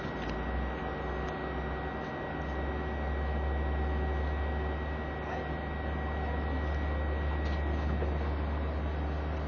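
Rail shunting machinery running: a steady low engine drone that grows louder about two and a half seconds in, with a thin steady whine above it.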